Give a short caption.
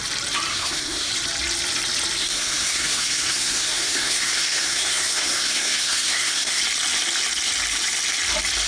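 Steady hiss that grows gradually louder: a large steel pot of liquid heating on a charcoal clay stove, coming up toward the boil.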